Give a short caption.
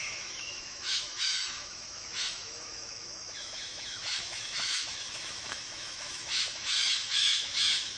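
A displaying flock of Wallace's standardwing birds of paradise giving harsh, crow-like calls.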